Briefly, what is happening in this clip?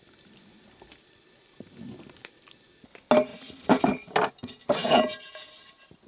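Kitchen dishes and glassware being handled: scattered knocks.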